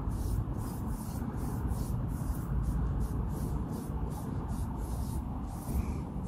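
Foam brush stroking oil-based wood stain onto a bare wooden rifle stock: faint, rhythmic scratchy swishes, about three a second, over a low rumble.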